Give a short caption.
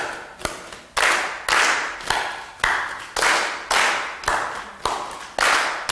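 Hands clapping a repeating minimalist rhythm of quarters and eighths in two parts, one part clapping every fourth beat a little short so that it gradually drifts ahead of the other, phase-style.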